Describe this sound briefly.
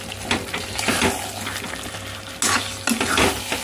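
Metal spatula stirring and scraping through thick masala in a metal kadai, mixing in boiled eggs, over a steady sizzle of frying gravy. Irregular scrapes and knocks of the spatula on the pan.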